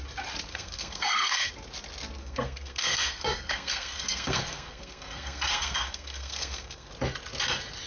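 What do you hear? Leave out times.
Plates, bowls and glasses clattering and clinking as they are set into a metal wire dish rack, in irregular knocks and clinks throughout.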